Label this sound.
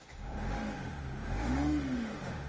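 motorcycle engine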